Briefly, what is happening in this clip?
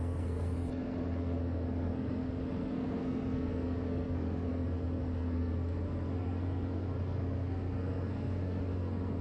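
Cirrus SR22's Continental IO-550 engine and propeller running steadily on final approach, with airflow rushing past.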